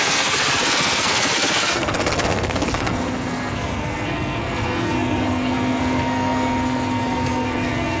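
Helicopter door-gunner's machine gun firing, ending in a fast burst about one and a half to two and a half seconds in. After that the firing stops and the helicopter's engine and rotor run on steadily with a whine.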